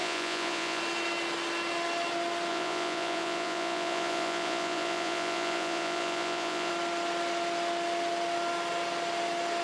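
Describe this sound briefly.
Steady hum and whine of the hydraulics driving a DEMAREC demolition shear as it cuts thick copper power cable into short pieces.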